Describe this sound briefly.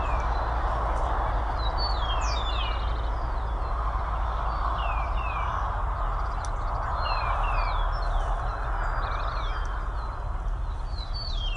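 Small birds chirping again and again: short, quick notes that slur downward. Under them is a steady low hum.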